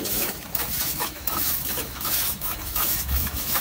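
Hand milking a cow: quick, uneven squirts of milk into a pail, with faint voices in the background.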